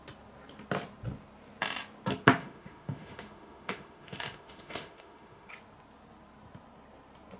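Small plastic K'nex rods and connectors clicking and knocking as they are handled and snapped together: a scattered string of sharp clicks, busiest in the first half and sparse after.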